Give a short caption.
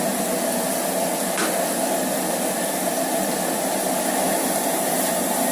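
A large batch of arrowroot-coated potato fries deep-frying in hot oil in a big karahi: a steady, even sizzle and bubbling on their first, half-frying pass.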